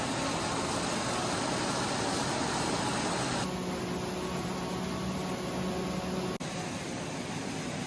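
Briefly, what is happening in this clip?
Claas Jaguar 970 forage harvester running under load, chopping corn and blowing the chopped silage out of its spout: a loud, steady machine drone. Its tone shifts at a few points where the shot changes.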